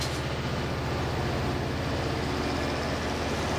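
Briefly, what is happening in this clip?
Coaster commuter train pulling out and passing, its F59PHI diesel-electric locomotive (EMD 12-cylinder 710 engine) running under power with a steady low drone.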